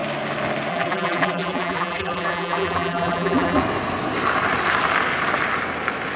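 Maruti Suzuki 800 hatchback's small three-cylinder petrol engine running as the car drives along a road, with road noise swelling briefly as it passes, then settling to a steady idle near the end.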